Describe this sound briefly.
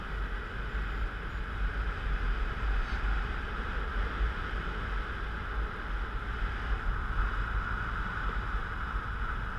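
Steady airflow buffeting a paraglider pilot's body-mounted camera microphone in flight: a constant low rumble under an even rushing hiss.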